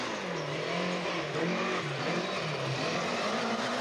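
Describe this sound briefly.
Rally car engine revving hard, its pitch rising and falling repeatedly as it goes through gear changes.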